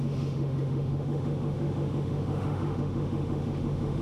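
Supercharged 6.2-litre Hemi V8 of a 2020 Dodge Challenger SRT Hellcat Redeye idling steadily on its factory exhaust.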